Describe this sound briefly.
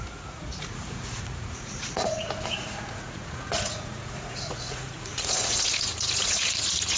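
Water running from a hose into a steel basin and splashing as hands wash heads of purple cabbage.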